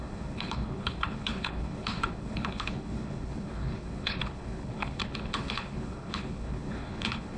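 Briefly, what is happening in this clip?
Computer keyboard keys clicking irregularly, singly and in quick little clusters, as keys are pressed while playing a PC game.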